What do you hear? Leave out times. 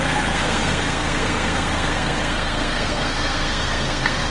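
Ford Transit minibus diesel engine idling steadily.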